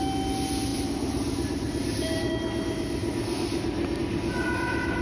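Meitetsu 6000 series electric train standing at a station platform, its onboard equipment running with a steady low hum. A few faint, brief higher tones come and go over it.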